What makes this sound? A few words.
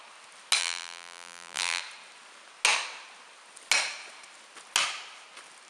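axe on wedge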